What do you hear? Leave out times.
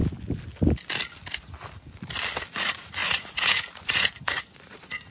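A few low steps.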